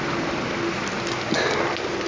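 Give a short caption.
Vegetation burning as a lava flow moves into forest: a steady hiss with scattered sharp crackles and pops.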